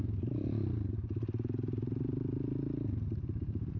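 Single-cylinder four-stroke pit bike engine running under throttle while being ridden, close to the microphone. The engine note dips and climbs again about half a second in, then eases off a little about three seconds in.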